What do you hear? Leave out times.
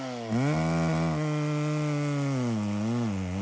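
McCulloch Pro Mac 650 two-stroke chainsaw with an ungoverned carburettor.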